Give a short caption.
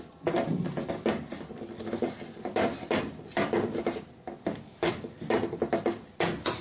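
A spatula stirring and tossing finely chopped cabbage and carrot in a stainless steel mixing bowl.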